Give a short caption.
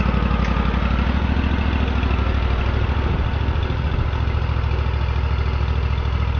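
Wood-Mizer LT40 hydraulic sawmill's engine running steadily as the saw head travels along the track.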